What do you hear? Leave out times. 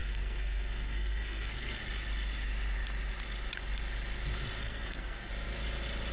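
Honda GX200 single-cylinder engine running on a go-kart under way, under a heavy low rumble, with a few sharp clicks.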